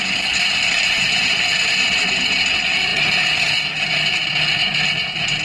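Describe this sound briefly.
Metal shopping cart rolling fast on a concrete floor: a steady wheel noise with a constant rattle of the wire basket.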